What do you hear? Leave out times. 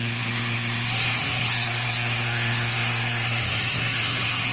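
Single-drum road roller's diesel engine running steadily as the machine crawls over the road bed, with a steady low hum that swells and fades slightly.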